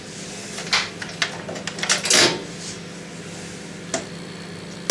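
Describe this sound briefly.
Long screwdriver driving screws into a VCR's sheet-metal top cover: irregular metallic clicks and scrapes.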